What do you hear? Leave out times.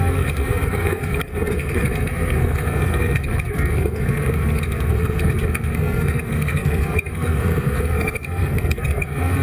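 Race car engine running hard at racing speed, heard close up from inside the car, with a few brief dips in level along the way.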